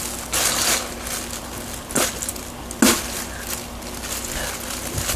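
Thin plastic bag handled and held open: a brief crinkling rustle about half a second in, then two sharp clicks a little under a second apart near the middle.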